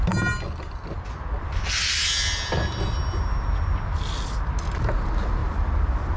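Steel rebar rods clanking against each other: one sharp metallic clank that rings briefly near the start, then a rasping scrape of rod on rod about two seconds in and a short hiss a little later.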